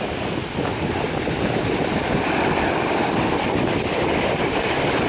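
Mediterranean surf breaking and washing up onto a sandy beach, a continuous wash of small waves, with wind buffeting the microphone.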